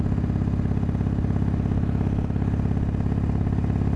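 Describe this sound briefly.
Harley-Davidson Softail's V-twin engine running at speed, with its ignition timing advanced, heard through a microphone inside the rider's helmet.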